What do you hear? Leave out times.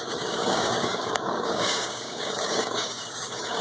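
Suds-soaked sponge squeezed and kneaded by rubber-gloved hands in a basin of foamy water.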